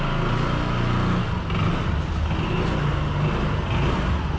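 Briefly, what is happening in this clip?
A motor vehicle running steadily, a low engine hum with road noise.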